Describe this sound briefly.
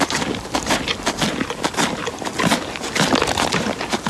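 Alpaca chewing close to the microphone: a quick, irregular run of crunches and crackles.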